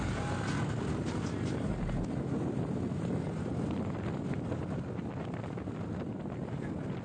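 Steady wind rushing over the microphone of a motorcycle riding at speed, with vehicle running noise underneath.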